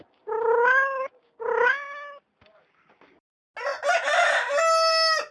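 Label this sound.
cat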